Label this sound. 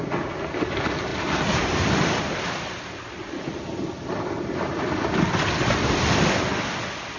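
ocean waves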